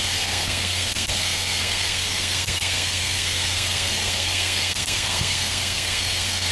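Computer mouse clicks: three pairs of quick, sharp clicks a second or two apart, over a steady low hum and hiss.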